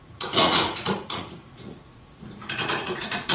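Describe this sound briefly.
Hands at work on a canoe hanging on folding steel wall brackets: irregular scraping and rustling, with several sharp knocks in the later part, the last two the loudest.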